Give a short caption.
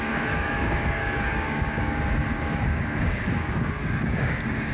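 Speedboat engine running steadily at cruising speed, with wind buffeting the microphone and water rushing past the hull.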